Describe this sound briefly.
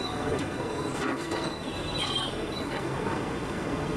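Busy street background of people talking and traffic.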